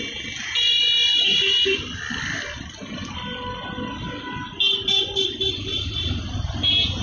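Road traffic with vehicle horns honking: one long honk about a second in, then a run of short toots around five seconds and another near the end, over the low rumble of passing vehicles.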